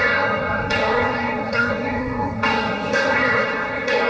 Via porta vecchia 1 - Le campane della chiesa Orasso
Edirol R-09HR